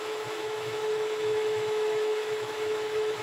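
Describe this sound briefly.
A motor running steadily nearby: a constant hum with a mid-pitched whine that holds one pitch without speeding up or slowing down.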